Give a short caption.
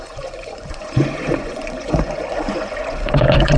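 Water sounds picked up by an action camera while snorkelling: dull underwater thumps and bubbling.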